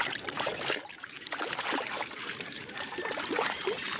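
Soapy water splashing and sloshing irregularly as a hand scrubs a plastic toy gun under the surface of a tub of water.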